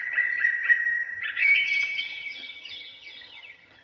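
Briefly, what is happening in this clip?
Wild birds chirping and singing, many overlapping short calls and trills over a steady hiss.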